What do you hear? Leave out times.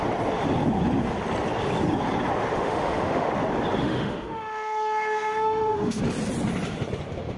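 Indian Railways passenger coaches rolling past close by, wheels clattering on the track.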